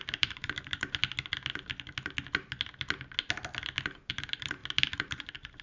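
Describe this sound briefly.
Continuous fast typing on a CannonKeys Savage65 custom mechanical keyboard with lubed and filmed JWK Lilac linear switches, an FR4 plate and PBT keycaps: rapid keystrokes with a few short pauses.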